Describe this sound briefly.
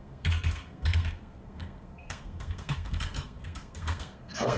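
Typing on a computer keyboard.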